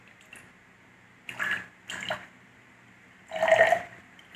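Sugar water poured from a small glass into a tall drinking glass in three short pours, the last the loudest, with a few light clicks.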